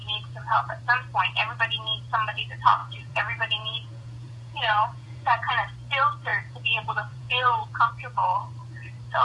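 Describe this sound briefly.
A person talking throughout in a thin, narrow-band voice, as heard over a telephone line, with a steady low hum underneath.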